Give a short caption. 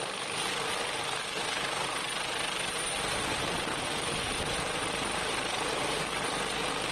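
Los Angeles Fire Department rescue helicopter hovering low overhead: steady loud rotor and turbine noise with a thin high whine.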